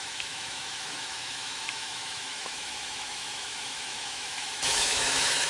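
Mushrooms sizzling in a hot frying pan, a steady hiss with a few faint pops. About four and a half seconds in, water poured from a kettle into the hot pan sets off a sudden, louder hiss that keeps going.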